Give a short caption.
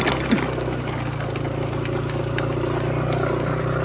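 Motorcycle engine running at a steady pace while riding, with wind and road noise and scattered faint clicks.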